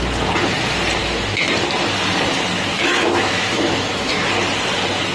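Wheat-flour dough rolls deep-frying in hot oil in a metal kadai, a steady sizzle, nearly done. A metal slotted spoon stirs them, scraping and knocking against the pan a few times.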